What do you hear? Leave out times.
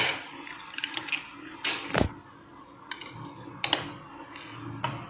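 A spatula scraping and clicking against a glass baking dish as a portion of baked mashed-potato gratin is cut and lifted out: a few scattered clicks and scrapes.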